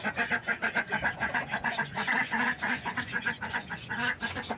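Ducks quacking in a quick, continuous run of short calls while they are being fed grain.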